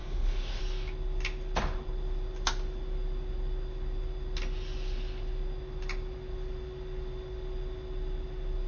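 Cab interior of a Y-train diesel railcar under way: a steady low running rumble with a steady hum that stops near the end, broken by about five sharp clicks at uneven intervals, with two brief hisses.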